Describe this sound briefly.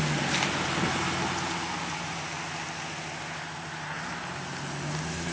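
A 2014 Ram 1500's 5.7-litre Hemi V8 exhaust, through a Flowmaster Hushpower muffler, idling steadily.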